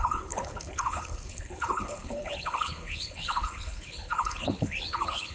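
Short pulsed chirping calls of a small animal, repeated about twice a second at a steady pitch.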